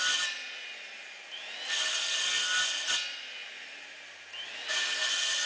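Circular saw notching a wooden ceiling slat: three short cuts, each with the motor spinning up with a rising whine, a harsh cutting burst of about a second, then the motor coasting down.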